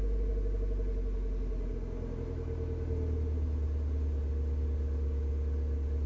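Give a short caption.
Stock 1.8-litre four-cylinder Mazda Miata engine idling through a Borla aftermarket exhaust, heard at the tailpipes as a steady low drone.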